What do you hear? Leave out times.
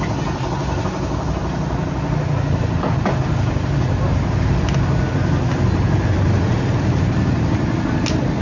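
Steady low engine rumble of road traffic, with a few light clicks.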